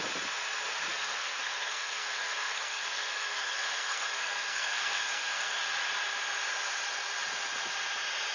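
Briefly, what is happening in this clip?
Handheld immersion blender motor whirring as it mixes batter in an aluminium pot.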